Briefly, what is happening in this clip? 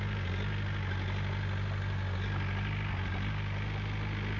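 Diesel engine of a Komatsu D20 crawler bulldozer running steadily at constant speed, with two brief dropouts.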